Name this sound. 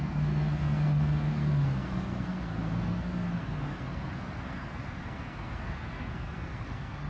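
vehicle engine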